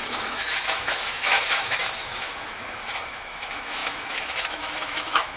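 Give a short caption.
Hands rubbing a pair of bicycle disc brake pads dry in a paper towel: crinkling and rustling paper with a few sharp clicks.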